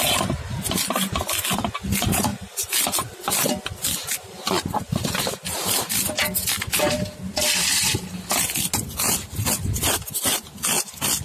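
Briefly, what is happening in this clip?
Knife scraping the scales off a large whole fish lying in a metal basin, in quick repeated strokes.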